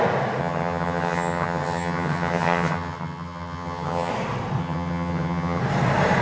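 Steady road traffic and car noise, with one sharp click about two and a half seconds in.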